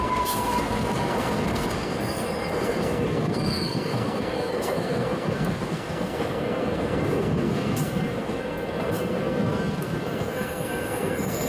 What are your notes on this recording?
Waiting for the train on a wednesday morning... Zoom H2N, 4 channels mode.